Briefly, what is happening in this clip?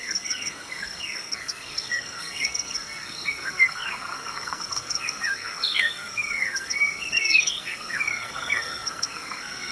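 African dawn chorus: many birds chirping and whistling in quick overlapping calls, over a steady high-pitched insect trill.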